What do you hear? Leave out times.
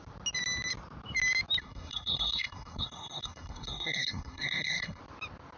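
Bald eagles at the nest giving high-pitched chirping calls in short bursts.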